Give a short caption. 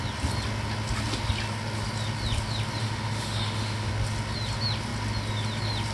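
Birds chirping in the background, many short falling chirps throughout, over a steady low hum.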